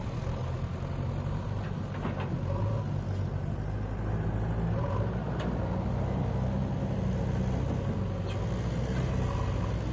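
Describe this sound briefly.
JCB 3DX backhoe loader's diesel engine running.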